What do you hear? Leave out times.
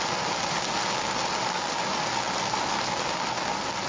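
Steady rain falling on a car's roof and glass, heard from inside the cabin: an even wash of rain with many small drop hits, unchanging throughout.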